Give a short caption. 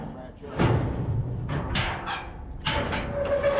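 Steel loadout gates and a stock-trailer gate being unlatched and swung: repeated metal clanks and rattles.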